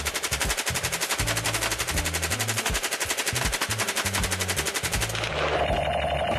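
Sustained fully automatic fire from an AK-47-pattern rifle with a drum magazine: a rapid, even string of shots lasting about six seconds. Near the end the shooting stops and a steady buzzing tone takes over.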